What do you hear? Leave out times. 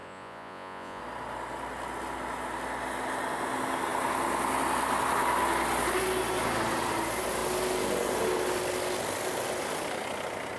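A road vehicle passing by.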